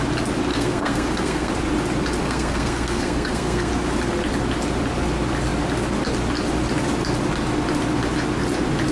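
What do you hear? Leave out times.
Cat nibbling and licking a peeled banana.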